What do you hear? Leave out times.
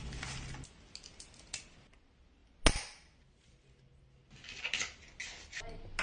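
Glass jars and a steel bowl being handled: scattered clinks and knocks.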